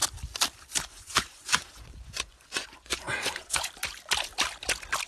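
A knife blade stabbed repeatedly down into lake ice, chipping at the edge of a small hole to widen it, about two to three sharp strikes a second, with water splashing in the hole.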